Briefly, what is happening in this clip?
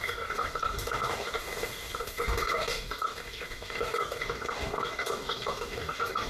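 Hot cooking oil popping and crackling in a pan as it heats, a steady scatter of short irregular pops.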